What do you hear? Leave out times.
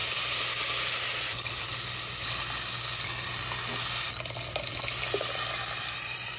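Cooked mung bean soup poured from a bowl into a hot pan of sautéed aromatics.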